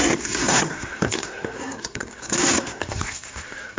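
A cardboard box being handled and slit open with a utility knife, giving scraping and rustling cardboard noises in short bursts, the loudest at the start and about two and a half seconds in.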